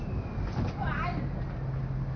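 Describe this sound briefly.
Low, steady rumble of street traffic.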